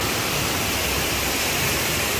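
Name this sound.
waterfall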